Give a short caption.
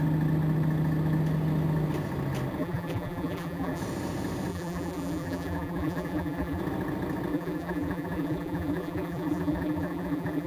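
Mercedes-Benz Citaro G C2 articulated bus engine idling steadily while the bus stands still.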